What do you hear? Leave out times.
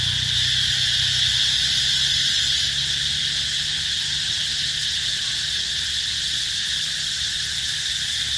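A chorus of cicadas singing in the trees: a steady, loud, high-pitched drone that does not let up.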